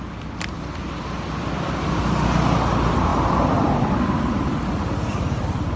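A motor vehicle passing by, its noise swelling up to a peak in the middle and fading away, with a couple of faint clicks near the start.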